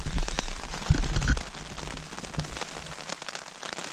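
Irregular taps of water drops on the ultralight tent's fabric, heard from inside, over a light steady hiss. There are a few low thumps and rustles of movement inside the tent between about a half and one and a half seconds in.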